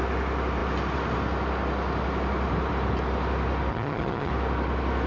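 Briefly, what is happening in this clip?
Fishing boat's diesel engine running with a steady low hum.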